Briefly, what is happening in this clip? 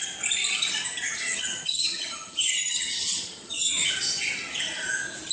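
Many birds calling at once: a dense chorus of short, high-pitched chirps and squawks repeating closely over one another.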